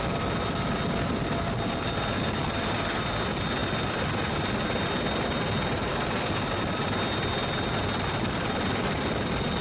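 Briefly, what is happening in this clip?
UH-1Y Venom helicopter heard from inside the cabin.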